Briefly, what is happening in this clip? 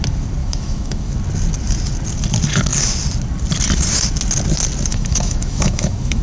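Boston terrier puppy chewing a toy.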